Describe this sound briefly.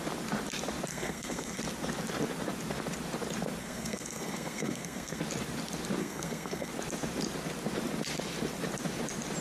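Footsteps of a hiker walking through fresh snow at a steady pace, with scattered sharp ticks.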